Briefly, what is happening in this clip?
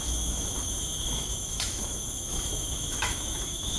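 A steady, high-pitched chorus of crickets or other insects, with a few scattered sharp clicks.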